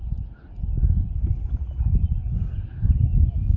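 Low, uneven buffeting rumble on the camera's microphone, with a few faint ticks, dipping briefly about half a second in.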